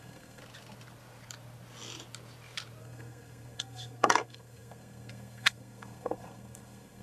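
Light clicks and rattles of a small plastic circuit breaker being handled and prised apart after its rivets were drilled out. A louder clatter comes about four seconds in and a sharp click a second later, over a steady low hum.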